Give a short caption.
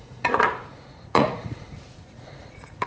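Hard metal parts of a DF83 coffee grinder clinking and knocking as they are handled and fitted at the burr chamber during reassembly. There are several sharp clacks.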